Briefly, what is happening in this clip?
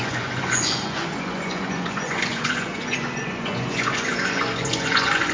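Dark tobacco-leaf brew trickling and dripping from the lip of an aluminium pot as it is poured slowly through a cloth strainer.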